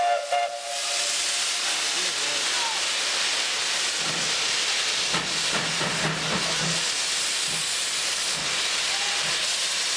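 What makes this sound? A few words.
steam locomotive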